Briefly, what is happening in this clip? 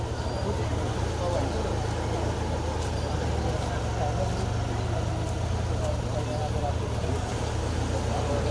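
Motor vehicle engine running steadily at low revs, with scattered voices of people around it.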